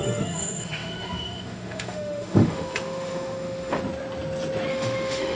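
Electric city bus's drive motor whining as it creeps along, a steady high tone that shifts slightly in pitch and then holds level. A short knock from the bus body about two and a half seconds in, and a lighter one near the end.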